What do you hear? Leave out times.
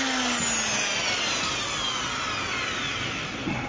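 Electric drill boring a new mounting hole through the scooter's metal fork bracket.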